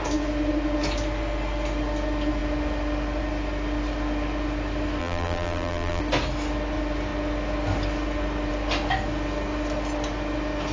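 Hydraulic press's pump motor humming steadily, with a few sharp metal clinks as a flattened padlock is set down on the steel press bed with blacksmith's tongs.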